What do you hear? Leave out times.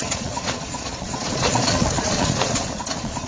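Marvel Draw Cut power hacksaw cutting through a thick steel ring, the blade rasping back and forth with repeated clicks. The owner thinks the clicking may come from the drive spinning the wrong way.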